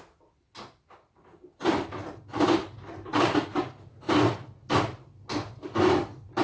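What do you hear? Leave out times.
Handwheel of a home embroidery machine turned by hand: a click.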